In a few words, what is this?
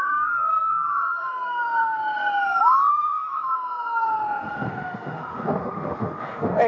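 siren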